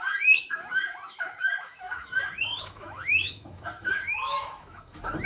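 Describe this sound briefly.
Small animals squealing over and over.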